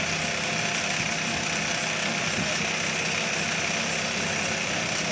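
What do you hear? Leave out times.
Engine of a pile-driving rig running steadily, with its drop hammer raised and not yet released onto the test pile.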